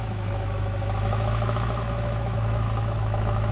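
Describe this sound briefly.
Diesel engine of a JCB 3DX backhoe loader running steadily as the machine works loose soil with its front bucket.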